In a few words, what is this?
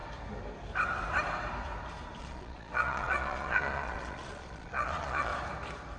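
dog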